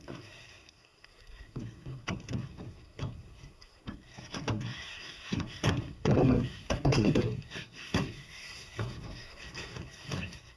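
Short PVC pipe connectors knocking and scraping against the edge of a boat hull mold as they are fitted by hand. Irregular thunks and taps, with the heaviest thuds a little past the middle.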